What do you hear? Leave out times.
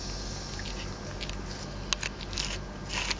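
A husky gnawing and biting into a whole pear.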